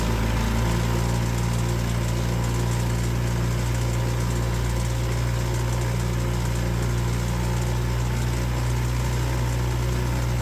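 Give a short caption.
Boat motor running steadily underway.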